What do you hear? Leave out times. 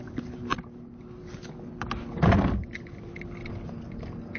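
Knocks, rustling and sharp clicks of handling on a fishing kayak, with a faint steady low hum underneath.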